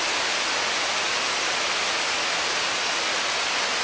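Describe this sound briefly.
Heavy rain falling steadily on mango and papaya trees: an even, unbroken hiss.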